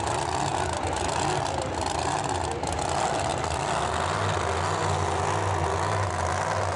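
Distant monster truck engines running at a low, steady idle. The hum gets a little stronger about three and a half seconds in.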